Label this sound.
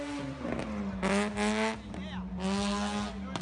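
drift car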